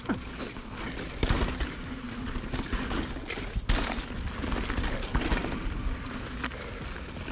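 Mountain bike descending a rough dirt singletrack: tyres rolling over dirt with wind buffeting the microphone, and the bike rattling and knocking over bumps, with a sharper knock about halfway through.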